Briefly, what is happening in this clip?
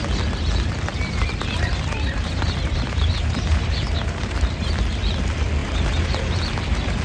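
Steady heavy rain falling, with many small drop ticks over an even hiss and a constant low rumble underneath.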